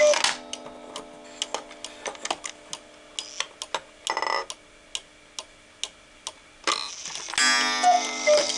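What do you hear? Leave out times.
Vintage 8-day E. Schmeckenbecher Black Forest cuckoo clock ticking and calling as its minute hand is turned forward.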